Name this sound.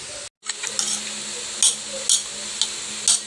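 utensil and bowl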